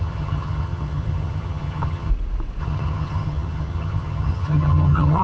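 Steady rush of fast river current with a low wind rumble on the microphone. Near the end a man's voice rises in a short, wavering, wordless exclamation.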